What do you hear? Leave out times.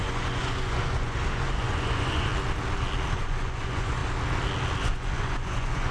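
Vintage tractor engines running steadily under ploughing load, with a deep, continuous low rumble.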